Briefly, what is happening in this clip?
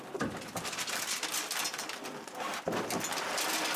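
Crackling and rustling as an old truck-cab headliner panel is pulled down and handled, with dried mouse-nest debris scraping and falling.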